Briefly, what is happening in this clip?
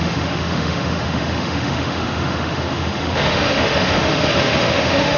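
Tracked hydraulic excavators working with tree-handling heads: the diesel engine runs steadily and revs up and down under hydraulic load, and the sound changes abruptly several times as the footage cuts.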